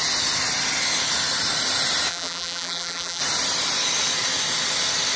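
Ingersoll Rand 18 kW air-cooled screw compressor running with a steady, loud hiss.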